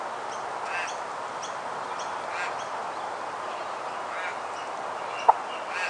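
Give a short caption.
Small birds chirping and twittering over a steady background hiss.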